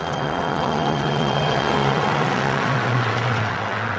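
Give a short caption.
Home-converted electric car moving slowly over wet, muddy ground: a thin, steady high whine from its electric drive and a low hum that rises in pitch as it pulls, over a constant wash of noise from the wet surroundings.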